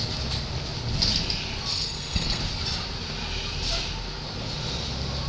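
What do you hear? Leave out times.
A car driving, with a steady low engine and road rumble and scattered small knocks and rattles.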